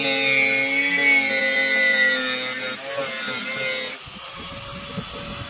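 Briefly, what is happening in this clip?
Angle grinder with a thin cut-off disc cutting through thin-walled square steel tube: a steady motor whine under a loud, hissing cutting noise.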